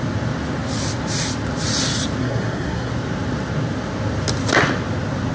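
Wooden tongue-and-groove planks being handled on a workbench: faint sliding and rubbing of wood on wood, then one sharp wooden knock about four and a half seconds in, over a steady low hum.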